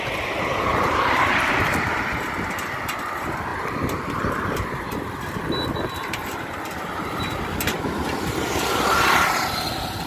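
Highway traffic going by, with vehicles passing close about a second in and again, louder, near the end.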